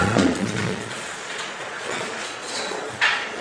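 A low bump of handling noise on a table microphone in the first second, then quiet hall room tone with a single sharp click about three seconds in.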